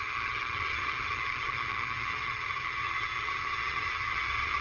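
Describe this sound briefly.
Rental go-kart engine heard onboard through a helmet camera, running hard at high revs.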